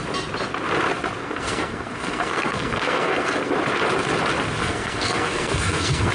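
Plastic tarp crackling and rustling in irregular bursts as it is lifted and shaken out.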